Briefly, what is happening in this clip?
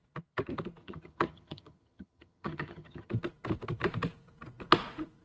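Typing on a computer keyboard: a quick, uneven run of keystrokes.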